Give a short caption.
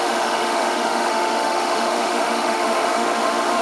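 2-ton Comfortmaker NAC024AKB1 air-conditioner condensing units with Copeland reciprocating compressors, running with a steady hum.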